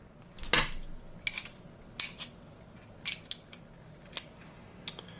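Light metallic clicks and clinks from handling a KME guided knife sharpener while a 600-grit stone is fitted to its guide rod, about one every second.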